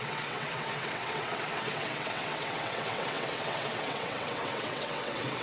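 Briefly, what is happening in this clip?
Model railroad train, led by three Union Pacific diesel locomotives hauling tank cars, running past close by with a steady running noise.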